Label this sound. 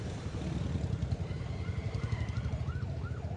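siren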